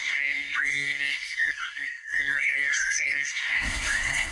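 Birds chirping: a steady run of short chirps, several a second. About three and a half seconds in, a low even background noise comes in under them.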